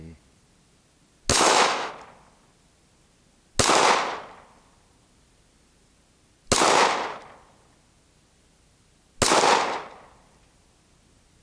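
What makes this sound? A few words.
pistol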